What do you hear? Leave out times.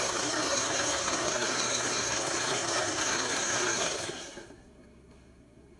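Drill press spinning a sanding drum as the edge of a wooden template is held against it: a loud, steady sanding noise over the motor's hum.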